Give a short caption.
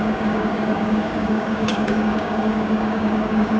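A steel rod set down on a steel grill grate with a sharp metallic clank that rings briefly. After it comes a steady low hum with a couple of faint clicks.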